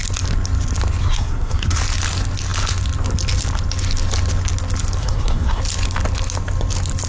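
Close-miked eating of a soft cream-filled sponge cake: bites, chewing, and many quick wet mouth clicks and smacks, with no pause.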